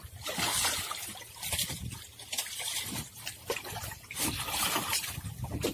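Water lapping and sloshing around a drifting fibreglass fishing boat, in irregular splashes.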